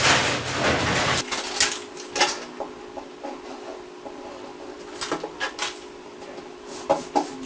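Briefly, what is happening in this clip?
Sheets of pattern paper being handled on a cutting table.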